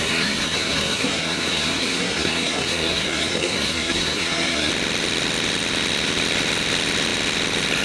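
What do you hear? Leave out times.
A chainsaw engine running steadily.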